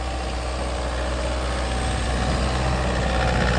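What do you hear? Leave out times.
Toyota Land Cruiser Prado's engine running under load as the SUV ploughs through deep snow, with a broad rushing noise of snow and tyres.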